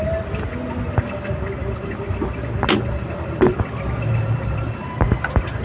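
A soldering iron desoldering a resistor on a CRT TV's circuit board: a few sharp clicks and taps, two louder ones about two and a half and three and a half seconds in and two lighter ones near the end, over a low steady hum.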